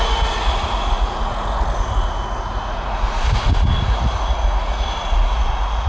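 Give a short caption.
Mikado Logo 700 electric radio-controlled helicopter in flight: a steady whine from its motor and rotor blades.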